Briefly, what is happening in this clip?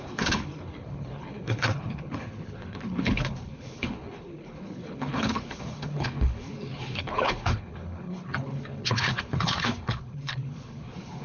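Motorhome drawers and wooden cupboard doors being opened and closed: a string of clicks and knocks scattered through, over background chatter and a low hum.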